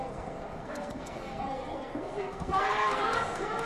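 Many voices of spectators and coaches shouting around a taekwondo mat, swelling into a louder burst of shouting about three seconds in as a point is scored, with scattered light taps from the fighters' feet on the mat.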